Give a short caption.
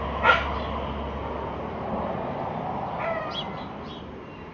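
Short, high animal calls, each falling in pitch, come in scattered bursts.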